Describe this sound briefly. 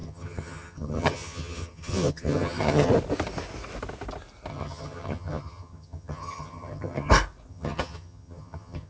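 Rustling and scraping of car carpet and plastic trim being worked and pushed into place in a footwell.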